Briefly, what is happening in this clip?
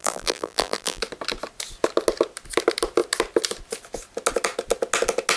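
Typing on a MacBook laptop keyboard.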